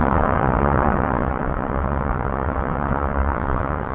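Steady outdoor rumble and hiss with no distinct events, easing slightly near the end.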